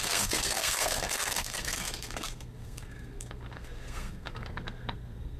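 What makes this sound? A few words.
card pack wrapper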